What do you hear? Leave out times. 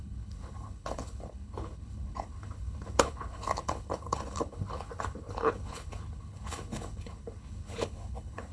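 Handling noise of a canvas sneaker: soft rustles, creaks and clicks as the shoe is bent and its insole pulled up.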